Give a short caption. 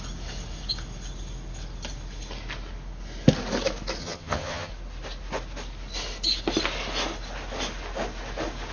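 Cloth wiping inside a freshly honed Harley-Davidson Evolution cylinder bore, a long run of short, irregular rubbing strokes, as a last cleaning to see whether any honing grit still comes off.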